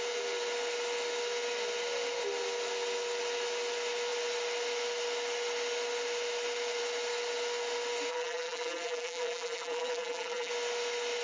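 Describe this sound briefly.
Lathe running with a steady whine while machining a small steel lead screw.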